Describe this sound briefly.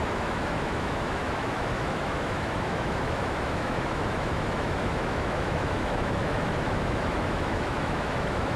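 Steady rush of air over an E-flite Viper 70 mm electric ducted fan jet in flight, heard from the camera on the plane, with the fan's faint steady whine under it.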